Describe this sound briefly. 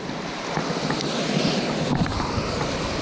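Water rushing over a low dam spillway and between boulders, a steady wash of noise, with a few sharp clicks and knocks over it.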